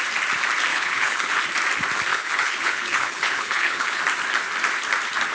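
An audience clapping steadily and without a break, many hands together.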